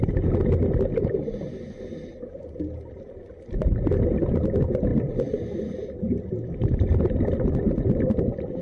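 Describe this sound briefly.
Scuba regulator breathing heard underwater: a short hissing inhalation through the regulator.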